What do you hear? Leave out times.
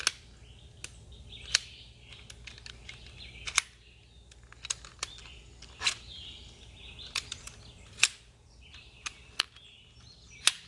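Metal pole sections of a collapsible camping chair frame clicking and knocking together as the legs are unfolded and snapped into the hub.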